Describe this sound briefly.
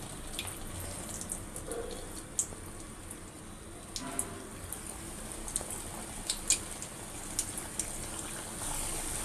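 Rolled maida-dough pieces deep-frying in hot oil in a kadai: a faint sizzle with scattered small pops and crackles.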